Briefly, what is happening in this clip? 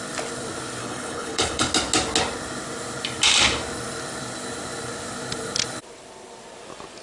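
Spaghetti boiling in a stainless steel pot on a gas stove, a steady hiss. A plastic stirring spoon knocks on the metal pot with a quick run of about five taps.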